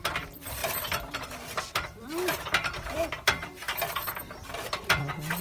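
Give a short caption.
Hand-cranked chaff cutter (fodder chopper) with a large flywheel being turned while green fodder is fed in, its gears and blade clacking and chopping over and over.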